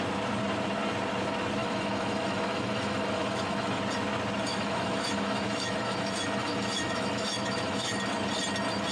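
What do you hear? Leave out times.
Metal lathe running, its tool taking a light finishing cut on the rim of a cast flywheel held in the chuck.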